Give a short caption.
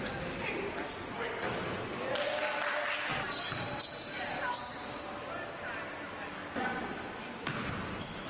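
Basketball game sounds in a gym: a ball dribbling and bouncing on the hardwood floor, short high-pitched squeaks from shoes, and players calling out, all echoing in the large hall.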